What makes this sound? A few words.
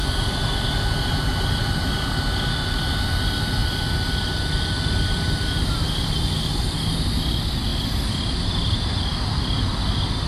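cricket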